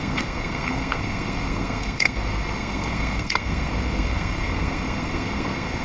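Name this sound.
computer mouse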